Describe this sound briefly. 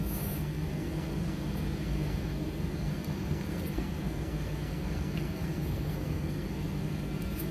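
A steady low mechanical hum.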